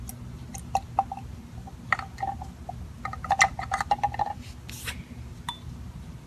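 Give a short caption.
Small plastic clicks and taps of a syringe against a catch can and a plastic oil-sample bottle as blow-by oil is drawn out and squirted into the bottle.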